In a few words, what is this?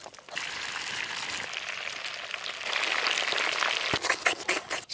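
laughter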